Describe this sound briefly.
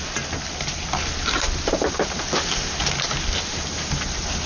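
Fillet knife slicing meat away from a deer's shoulder blade: faint wet cutting and scraping with scattered sharp clicks.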